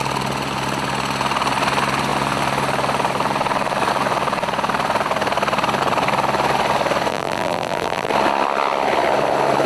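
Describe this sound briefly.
Rescue helicopter's turbine engine and rotor blades running loud as it passes low overhead.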